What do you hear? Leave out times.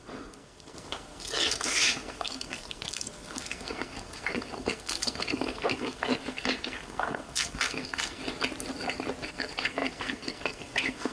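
Close-miked mukbang eating sounds: biting into and chewing a glazed roast chicken leg.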